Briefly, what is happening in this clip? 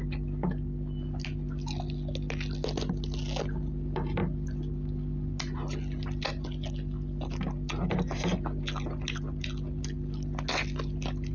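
Close-miked mukbang chewing of buffalo curry and rice, with irregular wet mouth smacks and clicks. A steady low hum runs underneath.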